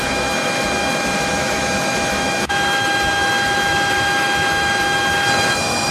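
Oil-fired furnace burner and its electric blower running: a steady roar with an even, high whine over it. The sound breaks off very briefly a little under three seconds in.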